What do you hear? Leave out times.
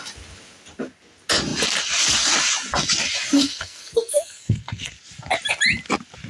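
Phone handling noise: the microphone rubbing and knocking against fleece pajamas in a run of short knocks and a rustling hiss.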